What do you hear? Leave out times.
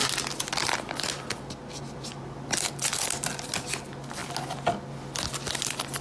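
Scissors snipping through foil trading-card pack wrappers, the wrappers crinkling as they are handled. The snipping and crinkling come in bursts that start and stop, over a faint steady low hum.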